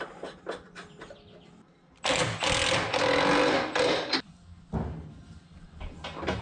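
Light metal clinks of suspension hardware and a bolt being handled. About two seconds in, a power impact wrench runs a control-arm support bolt in with a loud burst of about two seconds, followed by a few quieter, shorter bursts and clicks.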